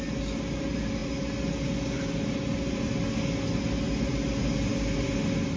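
Kenworth W900 semi truck's diesel engine idling with a steady low rumble, heard from inside the cab.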